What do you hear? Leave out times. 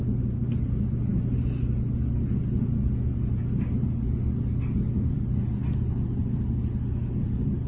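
Domestic cat purring steadily: a low, continuous rumble.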